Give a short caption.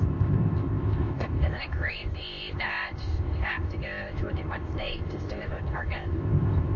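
Steady low rumble of road and engine noise inside a car's cabin while driving on a highway.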